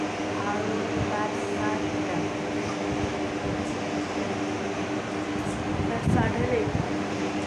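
A steady motor hum with a constant low tone runs under faint voices, with one brief thump a little past five and a half seconds in.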